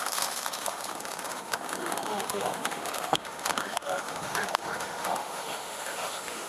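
Steady hiss of rain on a police body camera, with a few sharp clicks and knocks from handling and muffled voices in between.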